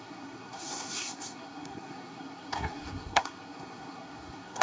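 Hard plastic clicks and knocks from handling an action camera and its clear plastic waterproof housing, with a brief rustling scrape about a second in. A steady low hum runs underneath.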